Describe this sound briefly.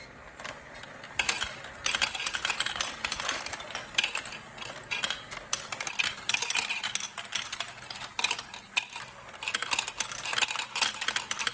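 Plastic marbles rolling and clattering down plastic building-block marble run chutes, funnels and spiral lifts: a constant stream of rapid clicks and rattles. The battery-powered spiral lift towers run with a low steady hum beneath.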